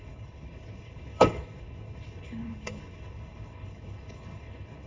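Plastic rice paddle scooping fried rice from a rice cooker's inner pot. It gives one sharp knock about one and a half seconds in and a lighter click near three seconds, over faint scraping.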